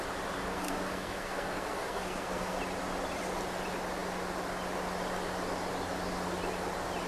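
Steady rush of creek water running over rapids, under a steady low hum, with a couple of faint clicks about half a second in as a light spinning rod is cast.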